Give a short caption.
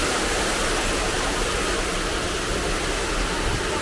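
City street ambience at night: a steady, even hiss of urban noise with no single sound standing out.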